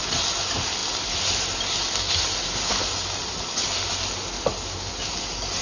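Sliced onions, garlic, ginger and shallots sizzling in a little oil in a clay pot as they are stir-fried with chopsticks, a steady hiss with a few light knocks of the chopsticks against the pot.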